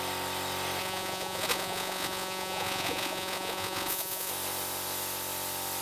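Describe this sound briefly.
Air compressor running steadily, with the hiss of a spray gun spraying white paint.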